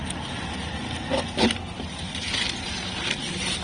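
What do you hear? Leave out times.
Rustling and crackling of wood-pellet bedding and hay as a hand rummages through it in a cardboard box.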